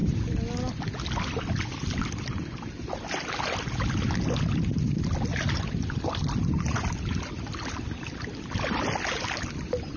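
Hands sloshing and splashing through shallow muddy water while groping for fish by feel. The water churns unevenly, with scattered small splashes and louder stirrings now and then.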